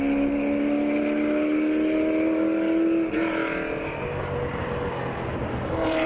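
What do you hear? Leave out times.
Ford GT40's V8 racing engine at high revs on track. The engine note climbs in pitch, drops back at gear changes and climbs again, several times over.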